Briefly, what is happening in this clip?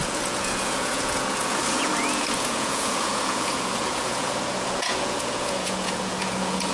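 A bicycle being brought to a stop and stood up.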